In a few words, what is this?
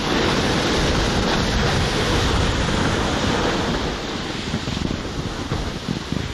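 skis on snow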